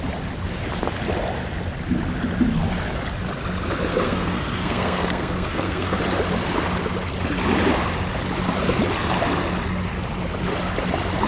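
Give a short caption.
Seaside ambience: small waves lapping on a sandy beach and wind on the microphone, an even haze with a steady low hum underneath.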